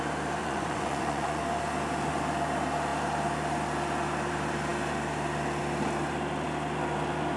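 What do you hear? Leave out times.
New Holland LS190 skid steer loader's diesel engine running under load as the machine drives and works its loader arms.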